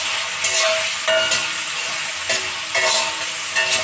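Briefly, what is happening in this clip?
Pork cubes sizzling in a honeycomb-patterned stainless steel wok.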